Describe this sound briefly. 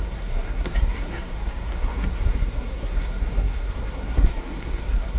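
Kayaks being paddled on calm water: faint paddle strokes, drips and small knocks over a steady low rumble.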